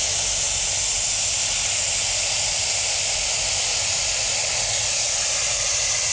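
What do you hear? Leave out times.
Boeing 757-200 jet engines running at low power as the airliner taxis past.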